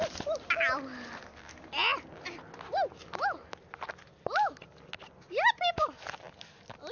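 Children's voices making short, high 'ooh' calls that rise and fall in pitch, a quick run of them at the start and then single calls spread through, with rustling and knocks from hands handling paper and the camera.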